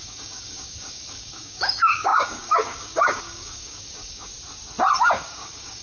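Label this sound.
dog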